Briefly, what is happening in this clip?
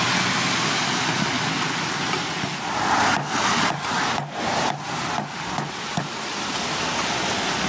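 A hand-forged steel kitchen axe (cleaver) chopping down onto a round wooden chopping board, cutting green stalks and a round green fruit.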